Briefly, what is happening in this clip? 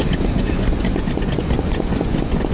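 Busy city street ambience.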